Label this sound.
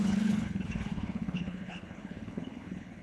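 vehicle engine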